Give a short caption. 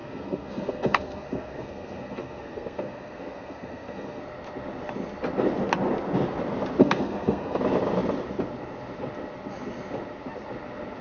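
Moving train heard from inside the carriage: a steady rumble and hum of wheels running on the rails.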